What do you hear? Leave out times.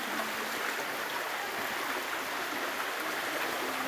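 Shallow rocky hill stream running over stones: a steady, even water sound.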